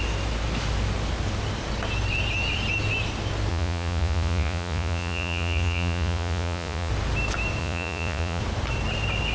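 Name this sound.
bird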